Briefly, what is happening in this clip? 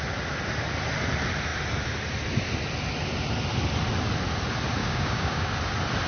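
Heavy rain pouring down in strong, gusting wind.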